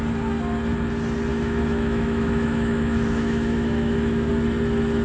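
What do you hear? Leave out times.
A boat engine running steadily: a loud, constant hum with a strong low tone that does not change.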